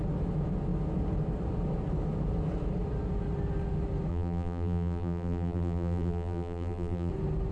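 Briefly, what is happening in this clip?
Steady jet engine and cabin noise inside an airliner taxiing after landing.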